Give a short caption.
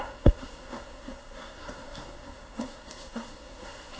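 Buttering a madeleine mold with a pastry brush: scattered light clicks and taps of the brush and mold.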